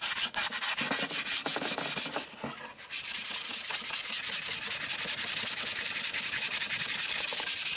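Sandpaper held flat under the hand, sanding a plywood board in quick, even back-and-forth strokes, several a second. There is a short break about two seconds in, then the strokes resume more steadily and louder.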